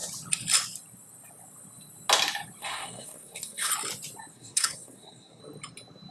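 A handful of short scrapes and rustles as a white PP-R pipe and fitting are handled and pushed together during socket fusion, coming about a second apart and thinning out near the end.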